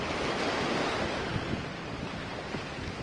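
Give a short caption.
Small surf waves breaking and washing up the beach, with wind buffeting the microphone.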